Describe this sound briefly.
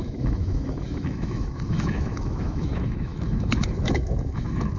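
A cyclocross bike ridden over rough ground: wind rushing over the microphone as a steady low rumble, with frequent sharp clicks and rattles from the bike.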